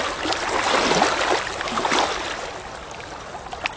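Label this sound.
boat hull water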